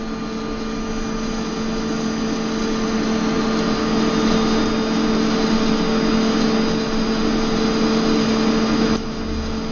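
TIG welding arc running steadily with a hiss over an electrical hum, as filler rod is fed in to build up a weld. The hiss thins about eight and a half seconds in.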